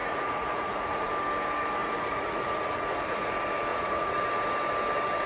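Hand-held hair dryer with a diffuser attachment running steadily: a constant rush of air with a thin, steady whine from its motor.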